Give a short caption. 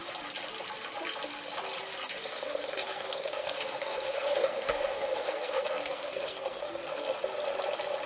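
Hot cooking water poured from one aluminium saucepan into another, a steady splashing pour that starts abruptly and keeps up throughout: the boiled akeyo leaves are being drained of their water before pounding into a paste.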